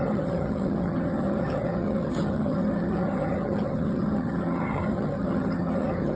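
A pointed craft knife scoring lines into a bar of dry soap: faint, soft scraping strokes over a steady low hum.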